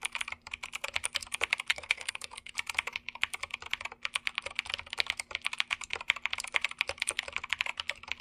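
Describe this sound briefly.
Typing test on a Keychron K8 tenkeyless mechanical keyboard with Gateron Blue clicky switches that were lubed without opening them: a fast, steady stream of keystrokes. The lube is inconsistent, so the click is dulled on most presses but still comes through on some.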